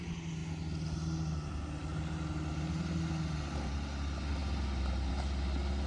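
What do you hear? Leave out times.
Suzuki Samurai's four-cylinder engine running at low, slightly varying revs as it crawls over rocks.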